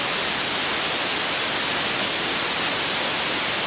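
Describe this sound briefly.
Steady, even hiss like static.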